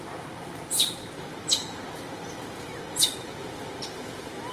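Baby long-tailed macaque giving four short, sharp, high-pitched squeaks, then starting a rising coo right at the end, over a steady background hiss.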